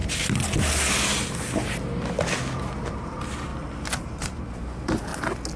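Shrink-wrapped trading-card boxes being handled on a table: scattered light knocks and clicks, with a short rustle about half a second in and the sharpest knock about four and a half seconds in.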